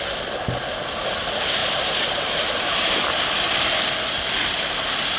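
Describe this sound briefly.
Steady wind blowing over the microphone on an open slope.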